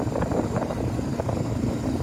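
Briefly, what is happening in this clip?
Honda four-wheel-drive ATV's engine running steadily while riding over snow, with irregular surges of noise on top.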